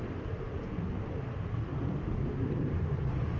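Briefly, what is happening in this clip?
Distant Boeing 767-300ER jet engines rumbling low and steadily on the takeoff roll, growing slowly louder.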